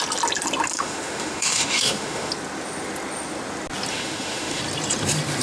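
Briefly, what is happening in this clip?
Red lentils being rinsed in a steel pot under a running kitchen tap.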